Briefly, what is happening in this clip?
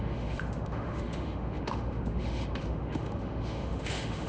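A man quietly chewing a mouthful of burrito, with a few short mouth clicks and smacks scattered through; a faint low hum runs underneath.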